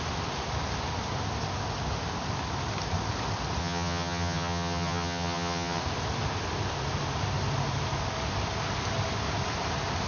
Tempelhofer Feld, Berlin, Deutschland - summer afternoon
place revisited. it sounds like autumn, also because nature suffers from the drought this summer
(Sony PCM D50, Primo EM172)